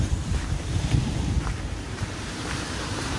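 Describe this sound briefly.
Wind buffeting the phone's microphone in a steady, rumbling rush, with street traffic noise mixed in.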